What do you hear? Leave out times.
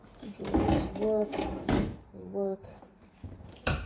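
Kitchen cabinet doors being pulled and yanked open by hand, with repeated irregular knocks and rattles as they bang against their frames.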